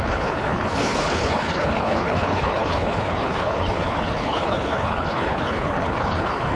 lisbon, travessa do salitre - lisboa plaza hotel, terrace
terrace of the lisboa plaza hotel. lisbon is full of constructuon sets.
Lisbon, Portugal, 1 July